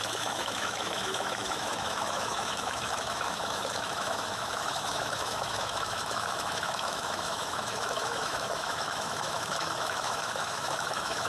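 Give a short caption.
Flowing water rushing: a steady, even noise that holds at the same level throughout.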